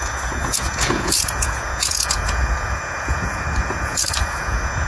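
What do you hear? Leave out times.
Socket ratchet clicking in short bursts, about seven in all, as the compression tester's connector is tightened into a cylinder of the 1.8 TDCi diesel engine.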